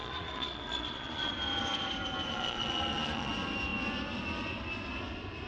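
Airplane flying past: a steady engine rush with a high whine that slowly falls in pitch.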